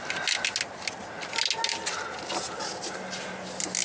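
Nylon zip tie being pulled tight around a wire sleeve, its teeth ratcheting through the head in three short bursts of quick clicks.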